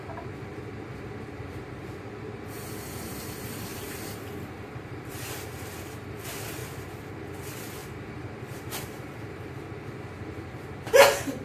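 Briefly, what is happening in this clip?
Covered pot of asam pedas simmering on the stove, with a steady low rush and several short hisses of steam.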